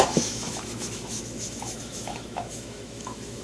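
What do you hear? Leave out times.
Dog chewing and mouthing a plush toy.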